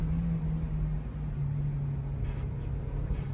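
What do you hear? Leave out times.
Car engine heard from inside the cabin, driven hard on a wet road.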